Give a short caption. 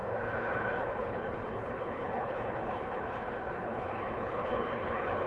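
Boeing 777F's GE90 turbofan engines running steadily as it taxis onto the runway, a constant high whine over a broad jet rumble.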